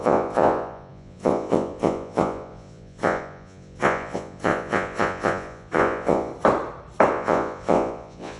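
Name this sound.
hammer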